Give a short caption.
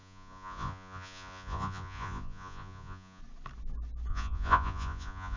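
Hands handling a small circuit board and its wires in a plastic enclosure: irregular scraping and rustling with a few sharp clicks.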